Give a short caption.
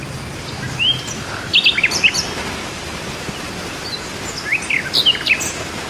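Several birds calling throughout: short chirps, fast trills and runs of quickly repeated notes, over a steady outdoor background hiss.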